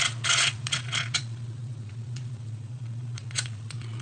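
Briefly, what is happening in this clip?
Hungarian Rings puzzle being turned by hand: its balls click and rattle along the ring tracks in quick runs of clicks, in three spells separated by short pauses.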